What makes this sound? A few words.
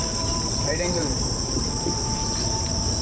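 insects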